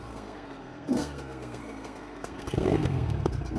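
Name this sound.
dirt bike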